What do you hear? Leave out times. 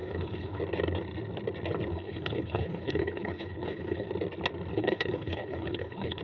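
Wind buffeting the camera microphone and tyre noise from a mountain bike being ridden along a dirt track, a steady rushing noise with frequent sharp clicks and knocks from the bike over the bumps.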